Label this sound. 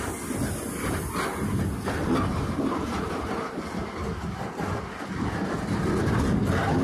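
freight train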